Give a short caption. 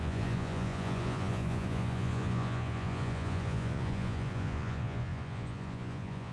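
Steady road traffic: motor scooters and cars running past on the bridge roadway, an even rumble with no single vehicle standing out.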